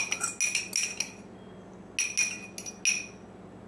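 Metal fork clinking and scraping against a small ceramic ramekin while scraping out melted butter with garlic and lemon zest. There are two quick runs of bright, ringing clinks, the second starting about two seconds in.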